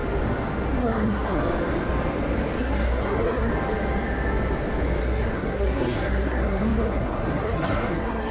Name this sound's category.
Soundscapes > Indoors